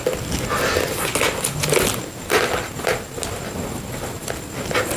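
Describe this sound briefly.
Flat plastic basket-weaving wire rustling and clicking as hands pull strands through and tighten knots.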